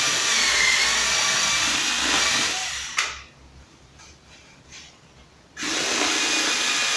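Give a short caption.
Small PROTECO 3.6 V Li-ion cordless screwdriver with a rotary paper-cutter head.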